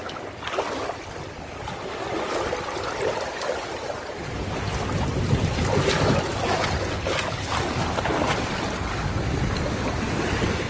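Small waves washing around wooden pier pilings and onto the sand, with wind buffeting the microphone, heavier from about four seconds in.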